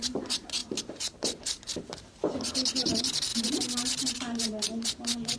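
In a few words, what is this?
nail file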